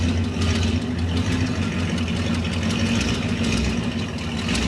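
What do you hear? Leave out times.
1982 Jeep J20 pickup's engine, just started, running steadily with a low drone.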